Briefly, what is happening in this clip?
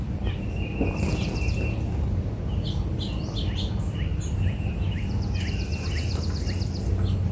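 Several small songbirds chirping and singing.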